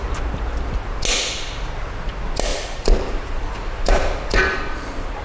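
A mallet knocking the main bearing caps of a Mazda MX-5 1.6 engine block down into place: about six sharp knocks at irregular intervals, some ringing briefly, seating the caps before their bolts are torqued.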